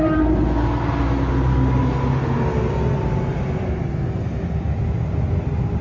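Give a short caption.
Gordon Murray T.50's naturally aspirated 3.9-litre Cosworth V12 passing at speed.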